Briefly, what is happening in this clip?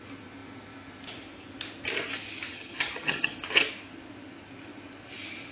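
Clicks and light knocks from the plastic and metal parts of a projector being taken apart by hand.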